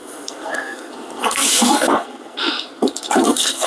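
Plastic wrapping and cardboard packaging rustling and scraping as an espresso machine is lifted out of its box. The sound comes in short irregular rushes, the longest and loudest about one and a half seconds in, with a few sharp clicks near the end.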